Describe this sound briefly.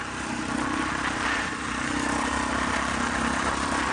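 Yamaha ATV engine running under load as the quad climbs a grassy slope.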